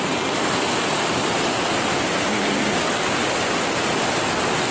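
Floodwater rushing fast over and along a railway track, a steady, even rush of churning water.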